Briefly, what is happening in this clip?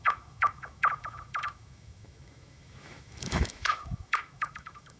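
Stones skipping and sliding across thin new ice on a frozen pond. Each bounce is a sharp click that drops quickly in pitch into a short ringing chirp, and the bounces come faster and faster as the stone slides to a stop. Two throws, each starting with a thump.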